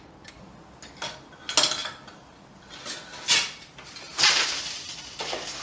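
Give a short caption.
Floor loom being worked by hand: a string of light clacks and knocks from the wooden loom and the metal pick-up wire.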